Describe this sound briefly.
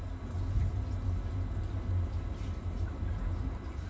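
Boxer dogs playing on artificial turf, their collar tags jingling with scattered small clicks, over a steady low machine hum.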